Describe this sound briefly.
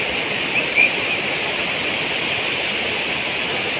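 Steady outdoor nature ambience, an even hiss.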